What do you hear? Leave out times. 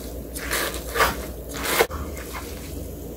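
Chef's knife cutting through soaked wakame seaweed onto a wooden cutting board.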